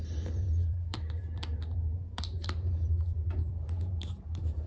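Light, irregular plastic clicks and taps from handling a small plastic cosmetic bottle and screwing its cap back on, over a low steady hum.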